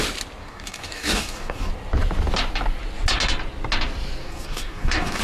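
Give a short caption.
Rummaging through a dumpster: plastic bags and packaging rustling and crinkling, with clicks and knocks as items are shifted.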